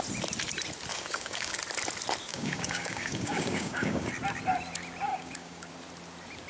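Mallard quacking a few short times, a little under five seconds in, among rapid clicks of waterfowl bills dabbling for food at the water surface, with faint high peeping.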